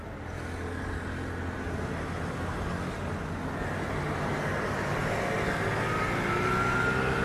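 Street traffic: a motor vehicle's engine running close by, growing steadily louder as it approaches. A thin, slightly rising whine comes in past the middle.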